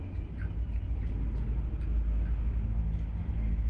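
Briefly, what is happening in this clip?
A loud, steady low rumble, with a few faint crunches of chewing on crunchy chocolate spread mixed in.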